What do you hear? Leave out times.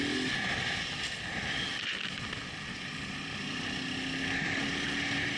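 Motorcycle riding along a road: engine and wind noise on the bike-mounted camera, growing steadily louder as the bike picks up speed.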